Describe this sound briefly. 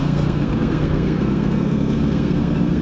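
KTM EXC 300 TPI single-cylinder two-stroke dirt bike engine under way, revving up and down over and over as the rider works the throttle through gears.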